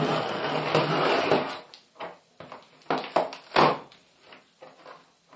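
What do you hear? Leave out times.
Packing tape on a cardboard TV carton being slit open with a screwdriver tip.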